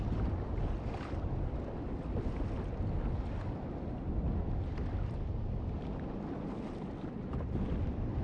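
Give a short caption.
Wind buffeting the microphone over choppy open sea, with water lapping and splashing against the kayak hull and sharper splashes now and then.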